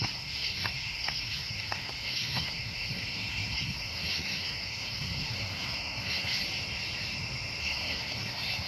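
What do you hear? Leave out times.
Night insect chorus: crickets trilling steadily.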